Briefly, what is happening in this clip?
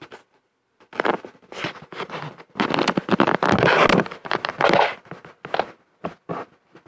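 Handling noise: a phone's microphone rubbing and scraping against fabric and hands as it is moved about, in irregular bursts.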